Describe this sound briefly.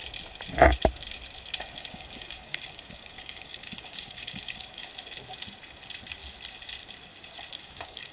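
Underwater ambience of a sea dive: a steady water hiss and hum with scattered faint clicks.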